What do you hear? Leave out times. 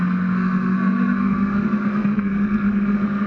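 Aprilia RSV4's V4 engine running hard at speed, heard from on board over heavy wind rush.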